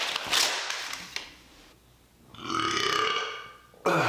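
Paper pages of a spiral notebook rustling as they are flipped. After a short pause comes a loud, drawn-out wordless vocal sound from a man, about a second long.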